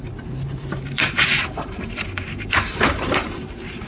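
A picture book's paper page being handled and turned: two short crisp rustles about a second and a half apart, each trailing off in softer rustling.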